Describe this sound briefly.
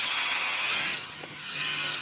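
Baby Lock Enterprise ten-needle embroidery machine stitching on felt in the hoop.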